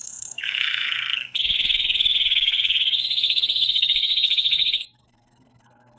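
High-pitched animal trills, one after another: a short very high trill, a lower one, then a long rapid pulsing trill lasting about three and a half seconds that cuts off about five seconds in, leaving only a faint low hum.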